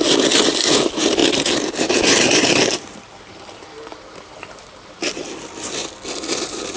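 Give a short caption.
Gravel in an aquaponics grow bed being dug and scraped aside by hand and with a small trowel to make planting holes for seedlings.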